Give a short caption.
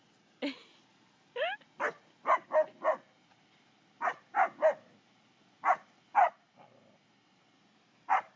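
A dog barking at cattle, sharp barks in quick bunches of two to four, repeated over and over.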